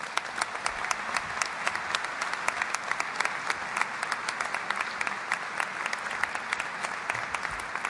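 Large audience applauding in a big hall: the clapping breaks out at once and holds steady and dense.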